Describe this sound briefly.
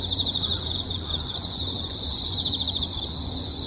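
Steady high-pitched chorus of insects calling from the trees.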